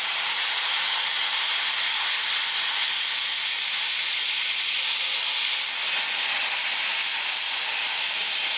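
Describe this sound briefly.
Gravity-feed air blast gun media blasting a steel chassis frame: a steady hiss of compressed air and abrasive grit striking the bare metal.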